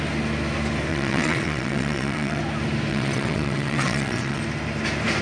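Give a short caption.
SANY mini excavator's diesel engine running steadily while the machine digs up the road, with repeated metallic clanks and knocks from the bucket and tracks working on broken asphalt and stones.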